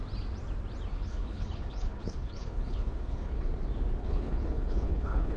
Katsura Imperial Villa gardens, Kyoto - gardens sonority